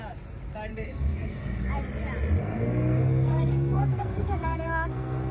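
A boat engine running under way, its pitch rising about two seconds in as it speeds up and then holding steady over a low rumble.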